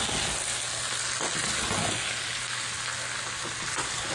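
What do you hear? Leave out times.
Spatula scooping and turning red rice up from the bottom of a metal pan, scraping and knocking against the pan several times, over a steady hiss of the rice cooking in the hot pan.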